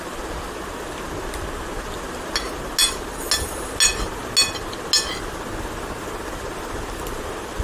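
Steel spoon clinking and scraping on a ceramic plate while gathering the last grains of fried rice: about six sharp clinks roughly half a second apart in the middle, over steady background noise.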